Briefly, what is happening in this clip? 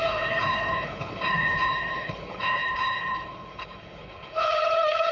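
Two-tone horn of a Siemens Desiro railcar sounding in blasts as the train clears the level crossing: a long note, two shorter notes at a different pitch, a short lull.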